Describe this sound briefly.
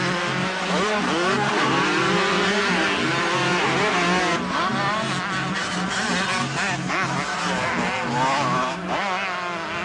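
Several two-stroke motocross bikes racing, their engines revving up and down in pitch as the riders climb, jump and corner.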